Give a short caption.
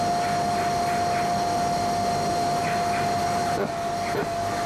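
Dust-extraction vacuum running steadily with a constant whine, under the scraping of a hand sanding board with P120 paper over body filler on a car door.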